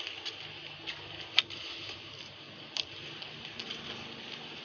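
Badminton rally: rackets striking the shuttlecock in three sharp cracks about a second and a half apart, the first the loudest, with light footfalls on the court mat between them.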